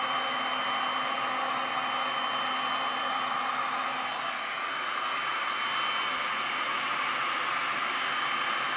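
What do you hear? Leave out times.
Handheld heat gun running steadily, its fan blowing hot air over wet epoxy resin to pop surface air bubbles.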